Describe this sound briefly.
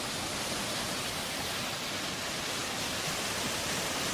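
Tall fountain jets and a stone cascade pouring water.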